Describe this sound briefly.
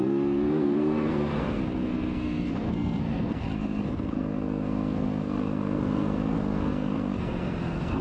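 Yamaha YZ250 two-stroke dirt bike engine being ridden hard, its pitch climbing and dropping over and over as the rider works the throttle and gears.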